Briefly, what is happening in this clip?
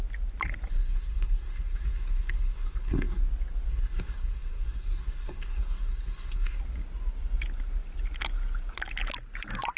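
Underwater sound picked up by a camera in a waterproof housing on a speargun: a steady low rumble of moving water with scattered clicks and knocks.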